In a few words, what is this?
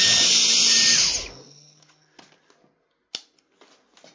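vacuum cleaner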